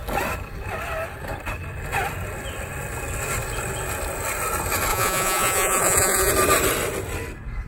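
Electric motor and geared drivetrain of an RC4WD TF2 LWB scale crawler truck whining under throttle. The sound grows louder from about three and a half seconds in and cuts off suddenly about seven and a half seconds in.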